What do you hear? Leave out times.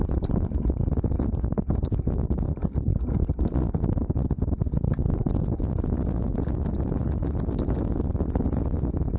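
Mountain bike ridden along a rough cross-country trail: steady wind rumble on the microphone with frequent small knocks and rattles.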